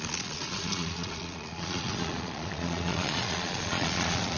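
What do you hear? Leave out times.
BNSF freight train passing, a continuous rumble of its cars with some wheel clatter, heard from a moving bicycle with wind noise.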